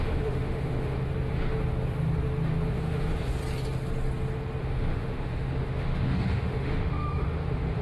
Baosang Rd., Taitung City - Road Construction
Road construction noise, Binaural recordings, Zoom H4n+ Soundman OKM II ( SoundMap2014016 -10)